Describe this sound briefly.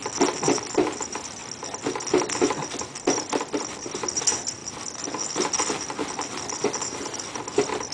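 Striped cloth ball toy rattling and jingling in irregular bursts as a baby kicks and bats it, with soft rustling and bumping against the bouncer seat.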